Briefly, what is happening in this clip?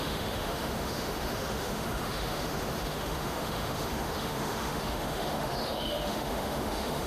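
Small birds chirping over and over, short high calls throughout.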